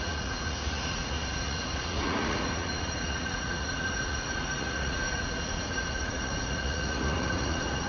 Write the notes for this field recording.
Cockerill-Sambre, Ougrée, blast furnace, pelleting plant, diesel locomotive. Zoom H2 and OKM ear mics.